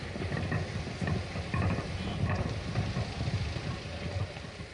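Wind buffeting the microphone: an uneven low rumble that swells and fades, with a few short faint sounds higher up.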